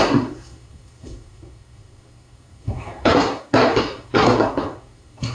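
Short knocks and scrapes on a hollow-core door from hands and a screwdriver working a towel-ring mounting bracket. There is one sharp knock at the start, then a quick run of about five more from about three seconds in.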